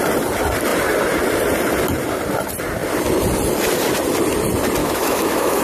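Gusty wind buffeting the microphone over a canister gas camping stove burning under a pot, with a sharp metal click about two seconds in.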